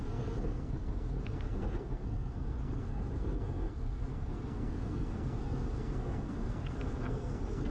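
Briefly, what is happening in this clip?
Steady low rumble of wind buffeting the microphone while cycling along a road, with road noise underneath.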